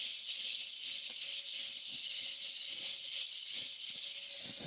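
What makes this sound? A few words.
gas torch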